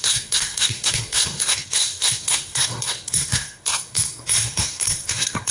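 Stone pestle pounding a wet chili-garlic paste in a stone mortar in a steady rhythm of about four strokes a second, with a metal spoon clinking against the pestle and the stone.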